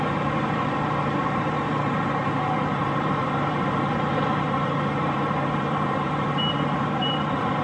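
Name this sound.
reversing alarm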